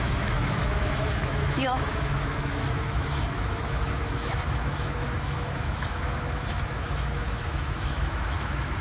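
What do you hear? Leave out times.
Steady high insect drone over a low rumble of outdoor background noise.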